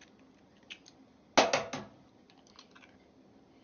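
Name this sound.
clicks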